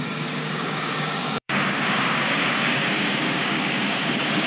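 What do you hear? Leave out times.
A 4YL-5 combine harvester with its 160-horsepower Yuchai diesel engine running in the field.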